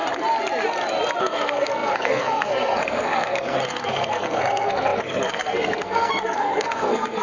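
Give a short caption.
Football supporters in the stands, many voices shouting and cheering at once, celebrating a goal.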